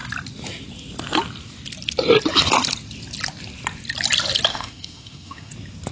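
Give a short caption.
Hands and arms digging in thick wet mud and muddy water: short wet squelches at irregular intervals.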